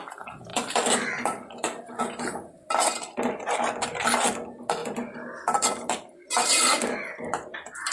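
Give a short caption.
Steel ladle scraping and clinking against a metal cooking pot as thick masala paste is stirred and fried in oil.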